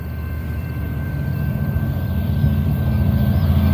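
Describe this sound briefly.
Approaching passenger train led by an EMD F59PHI diesel locomotive.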